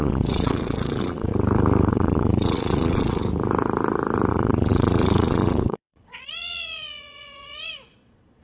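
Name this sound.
cat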